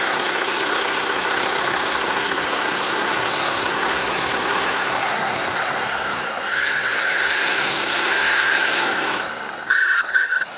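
Go-kart engine running hard on the track. A high-pitched squeal rises over it from about seven seconds in. Near the end the engine sound drops away, broken by a few short, loud bursts.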